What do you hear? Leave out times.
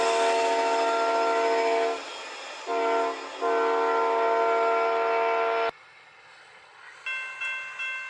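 Diesel passenger locomotive's multi-chime air horn sounding as double-deck Superliner passenger cars roll past.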